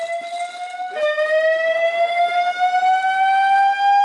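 Emergency vehicle siren in a slow wail. Its pitch climbs gradually, drops back and gets louder about a second in, then climbs slowly again.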